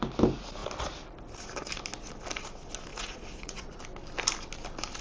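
Clear plastic packaging wrapper crinkling and crackling in the hands as it is handled and opened, in an irregular run of sharp crackles.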